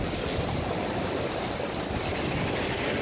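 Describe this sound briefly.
Sea waves washing against a rocky shore, with wind buffeting the microphone.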